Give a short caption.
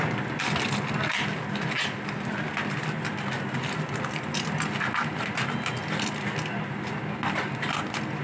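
Bubble wrap and plastic packaging crinkling and crackling as they are cut and pulled off a parcel, in irregular sharp crackles and snaps. A steady low hum runs underneath.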